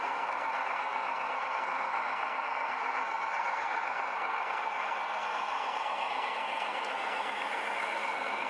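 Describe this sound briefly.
Radio-controlled Mack dump truck running, a steady, loud engine-like drone with a few rising and falling changes in pitch as it changes speed.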